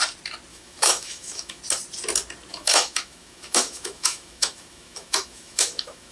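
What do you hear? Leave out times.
Irregular small clicks and a few short scrapes of a Phillips screwdriver and the metal RAM access cover being fitted and screwed back onto the bottom edge of an aluminium iMac.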